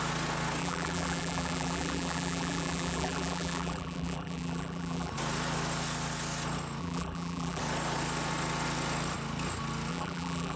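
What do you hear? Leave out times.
Gasoline pressure washer engine running steadily, while the high-pressure jet from the wand hisses against the underside of a mower deck in several bursts as the trigger is squeezed and released.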